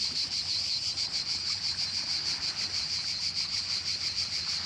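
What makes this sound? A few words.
cicada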